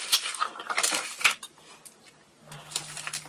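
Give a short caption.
A plastic spoon scooping and scraping powdery shaved ice in a tray.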